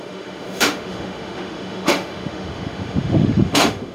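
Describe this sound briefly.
Four sharp plastic clicks, the last one loudest, from handling the casing of a Panasonic wall-mounted split air conditioner's indoor unit, with a rumble of handling just before the last click. A steady low hum runs underneath.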